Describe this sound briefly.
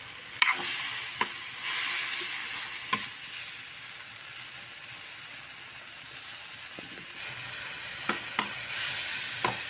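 Bean sprouts and fried tofu sizzling in a hot wok while a metal spatula stirs them, with scattered sharp clicks and scrapes of the spatula against the pan.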